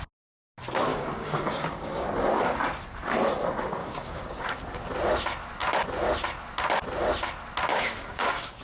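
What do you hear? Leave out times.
Skateboard wheels rolling over concrete.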